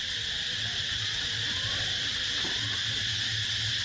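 A steady, high-pitched chorus of insects, droning without a break.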